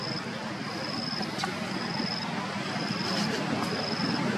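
An insect chirping in a steady rhythm: a high, even note about half a second long, roughly once a second, over a steady outdoor background hum. A sharp click about one and a half seconds in.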